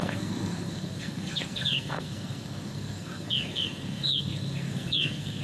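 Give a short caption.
Purple martins calling: scattered short, high, falling chirps throughout.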